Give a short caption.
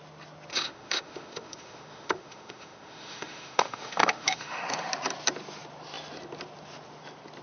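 Scattered clinks and taps of small metal parts and hand tools.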